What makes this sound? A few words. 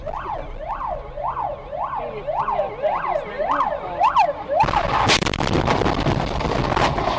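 ambulance siren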